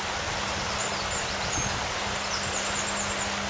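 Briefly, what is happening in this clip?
Steady rushing noise like flowing water.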